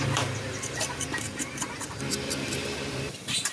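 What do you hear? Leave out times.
Kitchen knife slicing fresh ginger root on a wooden cutting board: irregular knife taps against the board.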